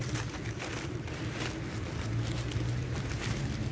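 Steady low hum of vehicle engines from street traffic, with scattered crinkling of a paper sandwich wrapper being unwrapped.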